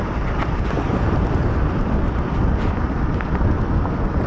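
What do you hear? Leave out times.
Wind buffeting the microphone of a camera riding on a moving motorcycle, over the steady rumble of the ride.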